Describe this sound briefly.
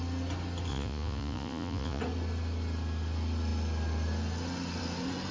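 Caterpillar 330D2 hydraulic excavator's diesel engine running steadily under digging load, a deep drone.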